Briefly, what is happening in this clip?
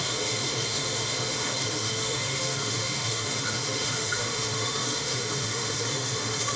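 Toilet tank refilling after a flush: a steady hiss of water running through the fill valve.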